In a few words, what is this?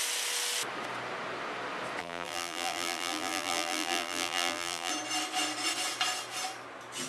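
shop vacuum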